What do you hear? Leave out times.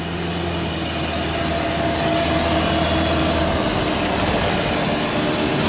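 4x4 engines under load in a mud tow recovery: an engine revving up and down several times.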